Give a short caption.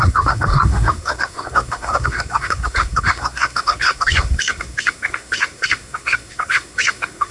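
Chukar partridges calling.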